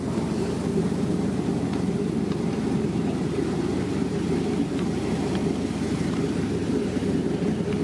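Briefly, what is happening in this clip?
Miniature railway train running steadily along the track behind its miniature Class 55 locomotive, heard from a riding car: a constant low running noise of wheels on rail and motor, with a few faint ticks.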